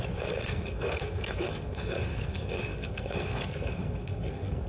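A person chewing a thin, crunchy stick cracker like a mini breadstick: a run of crisp crunches, about two or three a second, thinning out toward the end.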